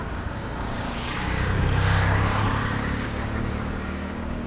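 An engine passing by: a low steady hum with road or water noise, swelling to its loudest about two seconds in and then fading.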